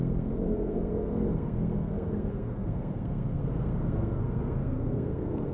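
Honda SH150i scooter's single-cylinder four-stroke engine running while under way, its note shifting a little in pitch with the throttle, over a steady low rumble.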